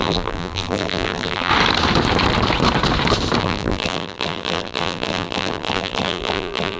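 Hammer driving a nail into wood: a steady run of sharp strikes, about three a second, starting about four seconds in. Before that, irregular clattering and knocking of building materials.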